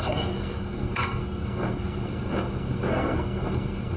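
Marshmallow-coated rice cereal being pressed and spread in a baking dish with a spoon: soft crackling scrapes, with one sharp click about a second in. A steady low hum runs underneath.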